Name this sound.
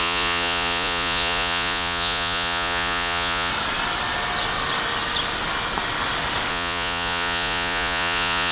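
RC airplane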